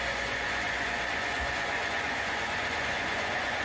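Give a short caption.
Band sawmill running, its blade cutting lengthwise through a teak log: a loud, steady mechanical noise of motor and blade in the wood.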